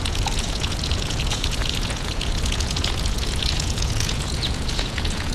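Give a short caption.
Steady rain pattering, a dense crackle of small drop ticks, over a continuous low rumble.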